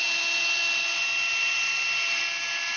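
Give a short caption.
CNC router's 3 kW air-cooled spindle whining at a steady speed while its 1/4-inch single-flute carbide upspiral bit cuts through 1/8-inch acrylic sheet, a dense hissing cut noise under several steady tones.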